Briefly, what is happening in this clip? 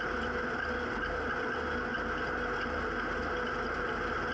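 Zetor 7340 tractor's four-cylinder diesel engine running steadily while driving along the road, heard from inside the cab, with a steady high whine alongside.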